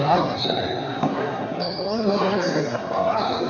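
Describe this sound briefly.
Basketball being dribbled and sneakers squeaking on a hardwood gym floor during a game, with short high squeaks scattered throughout and indistinct voices of players in a large gym.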